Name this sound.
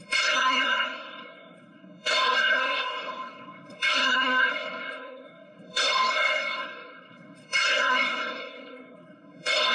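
church bell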